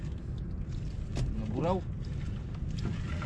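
A gill net being hauled by hand into a small outrigger fishing boat over a steady low rumble, with a couple of sharp knocks and a brief rising-and-falling voice sound about one and a half seconds in.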